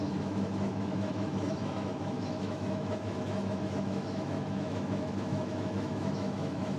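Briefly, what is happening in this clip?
Naswar grinding machine running, its steel drum turning under a heavy metal pestle that grinds the tobacco mix.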